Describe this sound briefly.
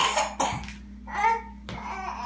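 A baby babbling and squealing, broken by a few short, sharp vocal bursts.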